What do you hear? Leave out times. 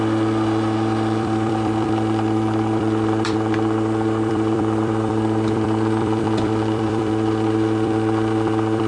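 Small ultrasonic cleaner running with coins in its water tank: a steady, even buzzing hum.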